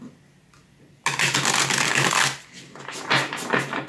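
A tarot deck being riffle-shuffled: a rapid flutter of cards for about a second, starting just over a second in, then a shorter clatter of cards near the end.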